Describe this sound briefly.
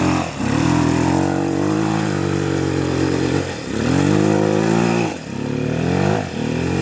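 Bashan 250 cc quad bike's engine revving up and down over and over as it is ridden.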